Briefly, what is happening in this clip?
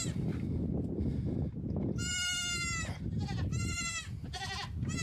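Goats bleating.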